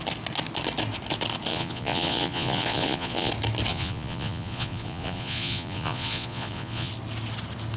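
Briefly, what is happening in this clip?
Kitchen scrub sponges with green abrasive scouring pads, squeezed and bent between the fingers.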